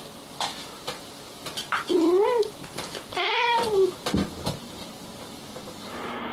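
A domestic cat meows twice during a face-off between two cats, each call rising then falling, the second longer and louder. A few light knocks come in between.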